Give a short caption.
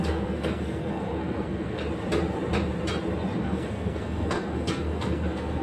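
Steady rumble and hum from a commercial gas range and kitchen.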